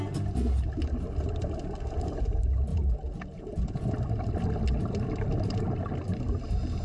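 Underwater ambience recorded through a camera's dive housing: a muffled low rushing of water that swells and fades unevenly, with faint scattered clicks throughout.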